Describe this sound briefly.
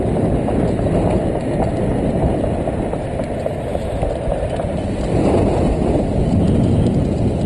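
Wind buffeting the camera's microphone: a low, unpitched rushing noise that swells and eases with the gusts.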